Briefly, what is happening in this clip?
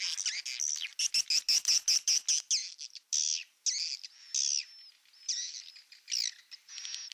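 Edible-nest swiftlet roosting calls ('suara inap'), the lure sound used to draw swiftlets into a nest house.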